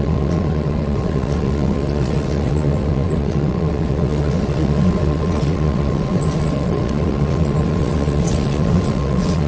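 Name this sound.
room hum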